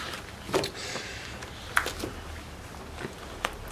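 Pages of a large colouring book being turned by hand: a soft papery swish about a second in and a few light flaps and taps of the pages.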